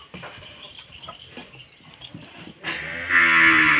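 A rooster crows loudly once, starting about three seconds in, and is cut off abruptly at the end. Before it there are only faint scattered clicks.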